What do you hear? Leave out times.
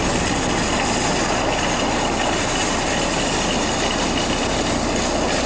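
A steady, even hiss with a faint low hum underneath, with no distinct events.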